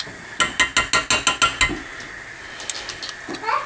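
Metal teaspoon clinking and scraping against a glass jar of tomato paste while paste is scooped out. A quick run of about eight sharp clicks comes in just over a second, followed by a few softer knocks near the end.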